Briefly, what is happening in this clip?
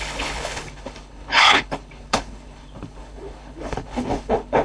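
Kitchen handling sounds: plates and a pan knocked and clinking as they are moved about.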